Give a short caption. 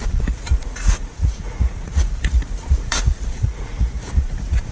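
A climber's footsteps during a mountain ascent.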